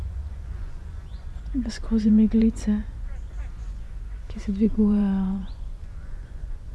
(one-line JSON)
{"title": "walking poems, Slovenia - walking poems", "date": "2012-09-02 18:24:00", "description": "late summer ambience while walking the poem", "latitude": "46.43", "longitude": "15.66", "altitude": "264", "timezone": "Europe/Ljubljana"}